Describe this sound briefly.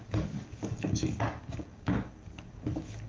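Trading cards being snapped and set down on a playmat during play: a handful of sharp, scattered clicks.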